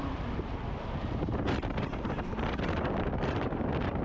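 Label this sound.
car wind noise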